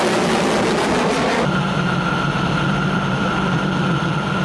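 Jet aircraft noise: a fighter jet's engine roar with a falling pitch as it passes. About one and a half seconds in, this changes abruptly to a steady aircraft engine drone with a low hum and a high whine.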